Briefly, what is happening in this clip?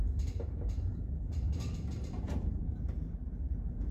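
Passenger lift running in its shaft.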